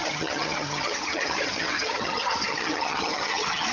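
Thin streams of water running from cow-head spouts and splashing onto a stone drain grate below: a steady, soft trickle.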